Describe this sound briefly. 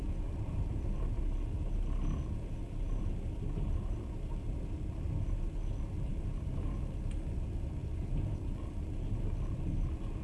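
Passenger train running along the track: a steady low rumble of the wheels on the rails, heard from inside the carriage.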